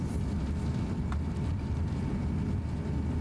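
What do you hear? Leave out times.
Cabin noise of an Airbus A350-900 airliner taxiing: a steady low rumble of the Rolls-Royce Trent XWB engines at taxi power and the rolling wheels.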